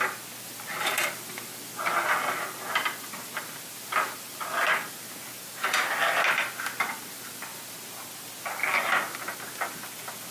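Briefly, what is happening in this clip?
The ball of a Perplexus Epic maze rolls and clicks along the plastic tracks inside the clear sphere as it is tilted by hand. It makes a series of short rolls and taps.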